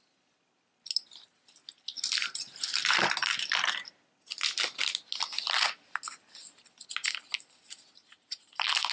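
Clear plastic bag crinkling and rustling as it is handled, in bursts, with scattered small clicks of beads between; loudest near the end.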